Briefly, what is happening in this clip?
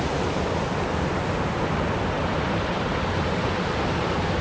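Steady rush of fast-flowing water from a mountain stream and falls, a strong current.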